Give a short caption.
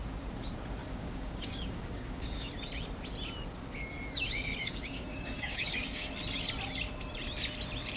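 Many small birds chirping at once.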